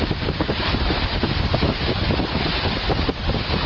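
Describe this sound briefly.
Strong wind buffeting the microphone over a steady rush of water and spray, with no voices.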